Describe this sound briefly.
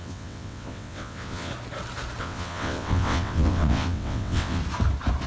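Two dogs playing tug of war with a rope toy.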